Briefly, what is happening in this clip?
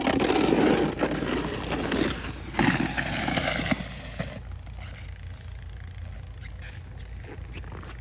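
Wide plastic snow pusher shovel with a metal-edged blade scraping along snowy pavement in two long pushes.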